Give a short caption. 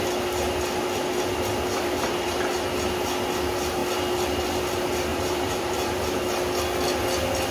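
Small drum coffee roaster running mid-roast, before first crack.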